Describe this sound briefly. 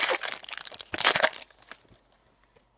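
Foil trading-card pack wrapper being torn open and crinkled.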